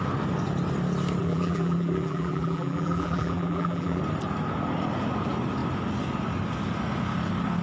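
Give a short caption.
Roadside traffic: a steady din of motorcycle and car engines running and passing.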